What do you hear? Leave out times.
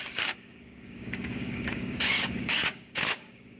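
A power tool run in many short bursts, often two or three in quick succession, over a steady mechanical hum.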